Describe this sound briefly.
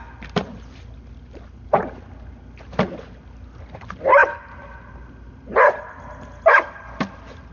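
A dog barking at a duck decoy, in single barks at uneven intervals.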